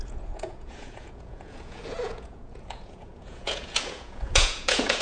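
Hands working wires and small screws into a 3D printer's MOSFET board terminals. A low thump of handling at the start, scattered small clicks, then a stretch of scraping and rustling near the end.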